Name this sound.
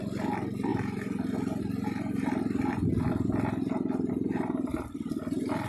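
mini bike engine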